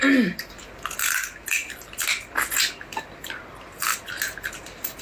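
Marinated crab shell and meat being broken apart by hand and bitten: a string of irregular, sharp wet crunches and cracks. There is a short falling vocal sound near the start.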